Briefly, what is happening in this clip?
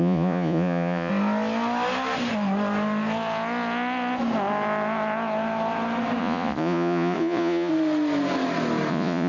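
Historic rally cars running flat out on a tarmac stage. The engine note climbs and drops repeatedly as the revs rise and fall, with no let-up in loudness.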